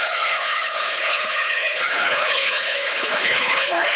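Several 1/8-scale nitro on-road RC racing cars' small glow engines running at high revs together, their high-pitched whines rising and falling and crossing one another as the cars brake, accelerate and pass.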